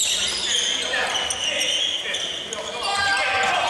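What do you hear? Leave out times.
Live basketball game on a hardwood court in a large gym: the ball bouncing, sneakers squeaking in short bursts, and players and benches shouting.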